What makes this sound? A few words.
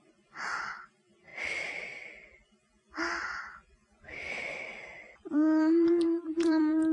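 snoring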